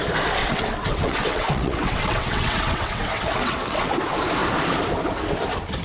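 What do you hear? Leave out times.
Wind buffeting the microphone over the wash of sea water around a small boat.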